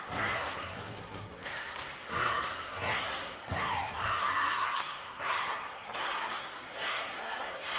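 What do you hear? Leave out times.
A cheerleading squad doing a stomp-and-clap cheer on a hardwood gym floor.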